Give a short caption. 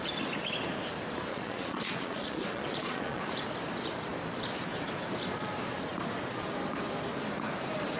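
A few sharp knocks of a tennis ball being struck and bouncing.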